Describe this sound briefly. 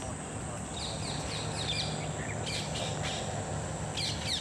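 Birds chirping and calling in rapid clusters of short, high notes, again and again, over a steady high-pitched tone and a faint low rumble.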